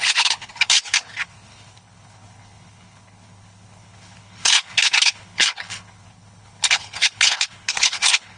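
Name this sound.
leaf litter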